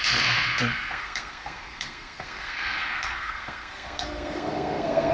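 Light clicks of a button being pressed over and over on a hydroponic fodder machine's control panel, about one every half second, while a setting is stepped. A rising wash of noise grows near the end.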